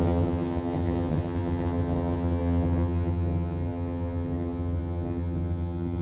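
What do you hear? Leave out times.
ATV engine running steadily at cruising speed.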